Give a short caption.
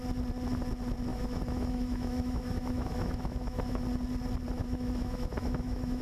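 Blade 350QX quadcopter's brushless motors and propellers humming steadily at a held pitch, heard close up from the camera mounted under the quad, with wind rumbling on the microphone.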